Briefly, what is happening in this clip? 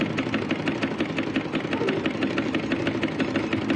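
Samara household sewing machine running steadily, its needle stitching a seam through cotton cloth with a fast, even clatter of stitches.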